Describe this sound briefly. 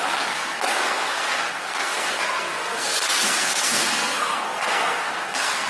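Ice hockey practice on an indoor rink: skates scraping and carving on the ice, with repeated sharp knocks and thuds of pucks and sticks against the ice, boards and glass.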